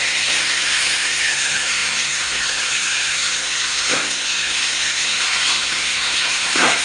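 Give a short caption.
Battery-powered TrackMaster toy engines running on plastic track: a steady high whir of their small motors and gears.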